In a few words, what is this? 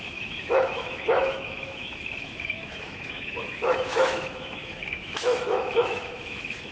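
dog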